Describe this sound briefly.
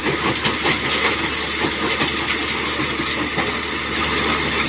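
Mobile jaw stone crusher running, driven by its onboard engine: a steady engine note under continuous rattling and crunching as stones are fed into the jaws.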